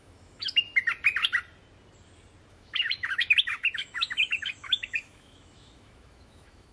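A bulbul singing two phrases of rapid, bubbling notes: a short one about half a second in, then a longer one of about two seconds.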